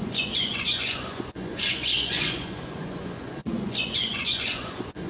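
White-cheeked starling calling: four short bursts of rapid chattering notes, each under a second long, coming in two pairs.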